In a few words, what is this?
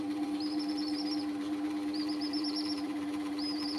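chick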